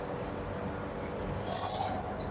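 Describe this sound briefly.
Steady low hum of the tumble dryer.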